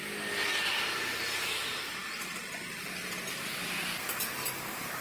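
Steady motor-vehicle engine and traffic noise, with no clear single event.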